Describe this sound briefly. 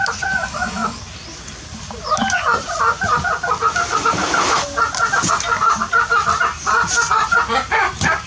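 Chicken clucking in rapid runs of short calls.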